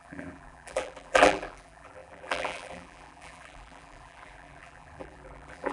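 Hands working a racquet-stringing machine: string being drawn and clamps moved and set, heard as a few short clicks and scrapes, the loudest about a second in.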